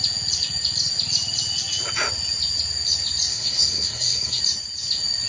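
Crickets trilling steadily in a high pitch, the trill broken into short notes repeating several times a second. A single sharp click comes about two seconds in.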